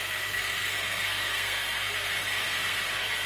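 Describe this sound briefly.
Dyson Airwrap hair styler running: a steady rush of air through the curling barrel with a thin, steady high whine.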